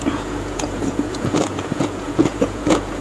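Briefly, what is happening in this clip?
Metal spoon and fork clinking and scraping against a ceramic plate and soup bowl, many short sharp clinks scattered through, with close-miked chewing between them.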